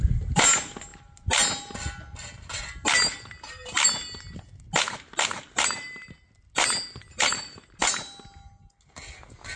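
Pistol-caliber carbine firing about ten shots at an uneven pace, some in quick pairs, while steel targets ring briefly as they are hit. The string stops a little over two-thirds of the way through.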